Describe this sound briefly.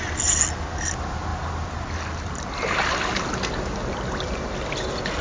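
Aluminium landing net handled in the river.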